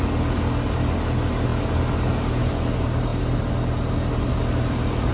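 A 2012 Bryant Evolution two-stage heat pump's outdoor unit running steadily: a low hum with an even hiss over it.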